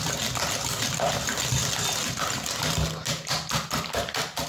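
A fork beating eggs and sugar in a ceramic bowl: a quick run of clicks as the metal strikes the bowl, sharper and louder in the second half. The beating is to dissolve the sugar into the eggs.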